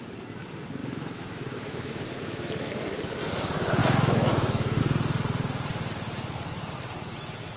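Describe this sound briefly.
The engine of a passing motor vehicle.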